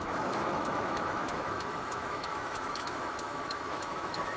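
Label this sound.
car indicator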